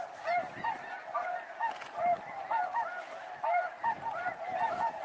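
Flock of snow geese calling: a dense chorus of many overlapping short, high-pitched honks.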